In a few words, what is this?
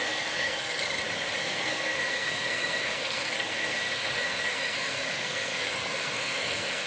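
cut-off saw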